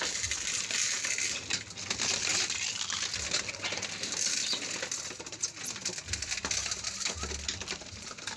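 Racing pigeons crowding onto a metal feed trough and pecking grain: a dense run of quick clicks and rattles of beaks and seed on the metal, with wing flutters as birds jostle in.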